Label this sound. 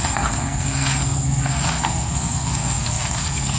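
footsteps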